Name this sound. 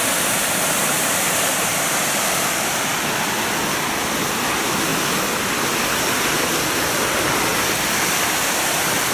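waterfall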